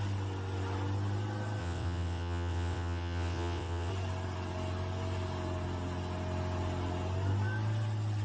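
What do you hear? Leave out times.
Stump grinder's engine running steadily under load as its toothed cutter wheel grinds into a tree stump.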